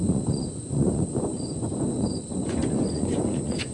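Crickets chirping in the surrounding grass: a steady high trill, with short chirps repeating about every two-thirds of a second. Underneath is low, irregular rustling from the pages of a paperback catalog being handled and turned.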